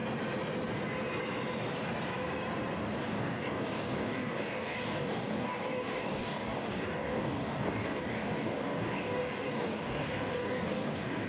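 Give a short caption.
Double-stack intermodal freight cars rolling past at close range: a loud, steady rumble of steel wheels on the rails, with faint steady ringing tones running through it.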